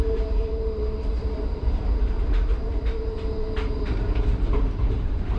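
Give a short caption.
HermeLijn tram running on its rails, heard from inside the rear cab: a steady low rumble with scattered clicks.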